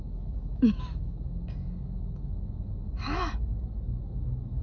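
A woman's short breathy vocal sounds: a quick gasp with a falling pitch about a second in, and a longer breathy exhale around three seconds, over a steady low rumble in a car cabin.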